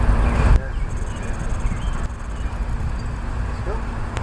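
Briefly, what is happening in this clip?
Steady low outdoor rumble, with a few short chirps that rise and fall in pitch scattered through it and patches of faint high hiss.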